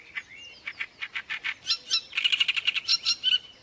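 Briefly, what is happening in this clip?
Great reed warbler singing.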